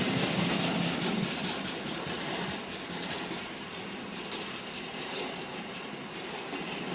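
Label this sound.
freight train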